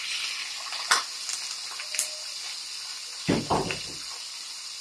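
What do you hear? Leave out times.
Hot oil in a frying pan spitting and crackling, with many sharp irregular pops. After a break it settles into a steady sizzle as a boiled whole chicken fries.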